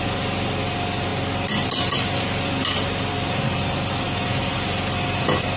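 Wire whisk stirring dry flour mix in a bowl, with sharp knocks of the whisk against the bowl: three quick ones about a second in, another half a second later, and a lighter one near the end, over a steady background hiss.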